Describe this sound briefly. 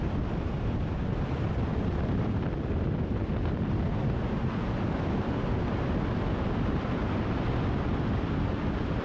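Steady, loud wind rush over the microphone of a Kawasaki Z1000SX ridden at motorway speed, with the motorcycle's running and road noise underneath.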